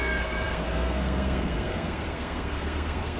Soundscapes > Urban
250710 20h30 Esperaza Bell Quai Jean Jaurès
Subject : Recording the church bells from Quai Jean Jeaurès. The bells ring one time at the half hour. Sennheiser MKE600 with stock windcover P48, no filter. Weather : Clear sky, little wind. Processing : Trimmed in Audacity.